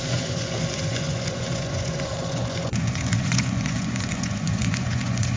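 Egg fried rice sizzling and crackling in a frying pan over a low steady hum. There is an abrupt cut about two and a half seconds in, after which the frying comes as scattered sharp crackles.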